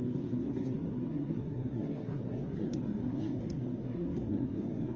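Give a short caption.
Steady airliner cabin noise from the engines and airflow during descent for landing: an even, low rush with a few faint clicks.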